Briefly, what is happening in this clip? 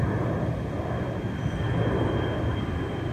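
Jet engines of an eight-engine B-52 bomber passing overhead: a steady rumble with a thin whine on top that slowly sinks in pitch.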